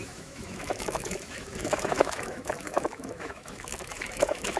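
Bicycle tyres rolling over a wet, muddy dirt track with water splashing, and irregular rattles and knocks from the bike jolting over bumps, busier from about half a second in.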